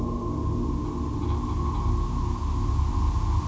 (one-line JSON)
{"title": "Mont-Saint-Guibert, Belgique - Cables", "date": "2016-07-10 16:40:00", "description": "Playing with cables on a strange architecture. Recorded with a contact microphone, stereo, placed onto two metallic cables.", "latitude": "50.66", "longitude": "4.62", "altitude": "146", "timezone": "Europe/Brussels"}